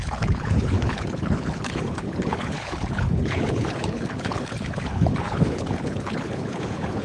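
Several people wading through shallow, muddy paddy water, their steps splashing and sloshing irregularly, with wind buffeting the microphone.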